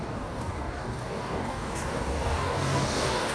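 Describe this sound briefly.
City street traffic.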